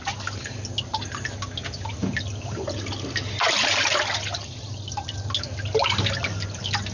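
Hands sloshing in shallow water to grab a fish, with water dripping and trickling. There is a loud splash about three and a half seconds in and more splashing near the end as the fish is lifted out. A steady low hum runs underneath.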